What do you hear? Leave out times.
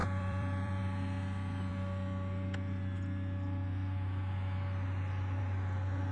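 Komatsu PC200LC excavator's diesel engine running steadily with a constant low hum while the machine lifts and swings a slung bundle of pipes, with a faint tick or two.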